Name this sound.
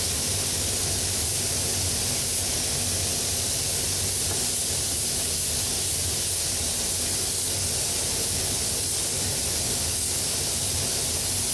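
spray gun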